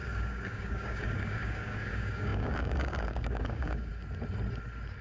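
Lifted Suzuki Sidekick's engine running steadily as it drives over packed snow, with wind buffeting the outside-mounted microphone. A patch of rattling knocks comes about halfway through.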